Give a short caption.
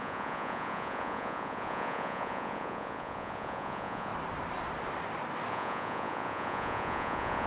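Street traffic.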